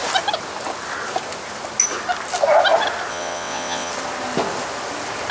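Scattered short animal calls, brief squeaks and a honk-like call, among light clicks and rustles.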